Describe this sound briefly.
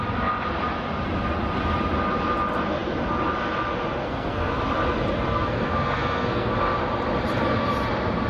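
Jet engines of a Boeing 747 airliner heard at a distance.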